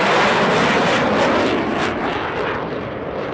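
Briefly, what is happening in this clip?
Fighter jets roaring past at low level, each pass a loud jet roar with a sweeping whoosh, in two passes.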